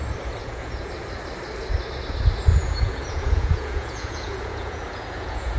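Wind gusting on the microphone, strongest about two and a half seconds in, with faint bird chirps.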